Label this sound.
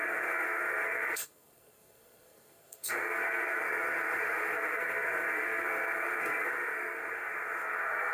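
radio receiver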